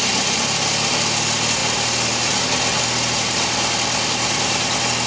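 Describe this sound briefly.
18.5 hp Briggs & Stratton engine of a Yardman/MTD lawn tractor running steadily at part throttle, shortly after a cold start on choke.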